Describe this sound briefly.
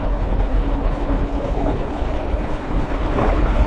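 Zero FX electric motorcycle on the move over a wet road: wind rumble on the microphone and tyre hiss.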